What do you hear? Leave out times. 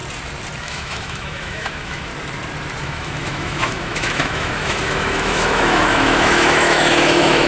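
A motor vehicle passing on the road.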